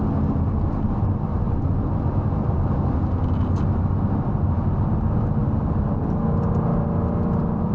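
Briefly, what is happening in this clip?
Car engine running at moderate, fairly steady revs, its pitch drifting gently up and down.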